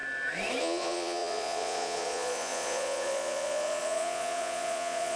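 70 mm electric ducted fan of a Freewing F-35 Lightning II, on a 6-cell battery, spooling up on a static thrust run. About half a second in, a loud whine rises gradually and smoothly in pitch, then holds at a high steady pitch near the end.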